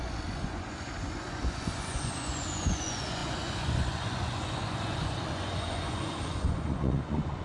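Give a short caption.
City bus driving past close by.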